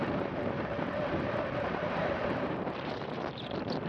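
CP 2000-series electric multiple unit running along the line, heard from an open window: steady running noise and wind rush on the microphone, with a steady hum underneath. A few short high squeaks come near the end.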